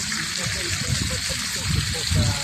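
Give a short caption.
Water jets of a pool fountain splashing down into the shallow basin, a steady rush of falling water that grows gradually louder, with people's voices in the background.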